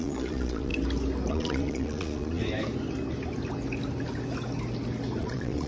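Water pouring and trickling in the basins of white pedicure spa chairs under test, over a steady low machine hum.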